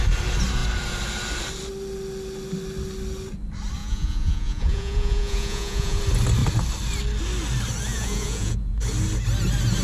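Electric motors of a Huina 1580 RC excavator whining as the boom, arm and bucket move through the dirt, each move a held whine that starts, stops and shifts in pitch.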